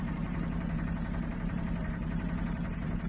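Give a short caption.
Boat engine running at a steady speed, an even, unchanging hum.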